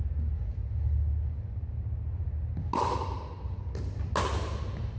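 Pickleball rally: three sharp pocks of paddles hitting the plastic ball in the second half, the first the loudest, echoing in the gym hall over a steady low hum.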